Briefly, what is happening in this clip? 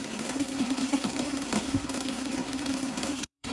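Electric food processor running as it kneads flour, yeast, egg and oil into donut dough, with a steady motor hum.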